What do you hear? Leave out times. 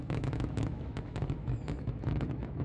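Aerial fireworks bursting in a dense run of sharp bangs and crackling over a continuous low rumble.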